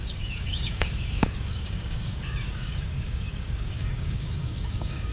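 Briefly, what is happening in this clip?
Insects trilling steadily in a high, pulsing chorus.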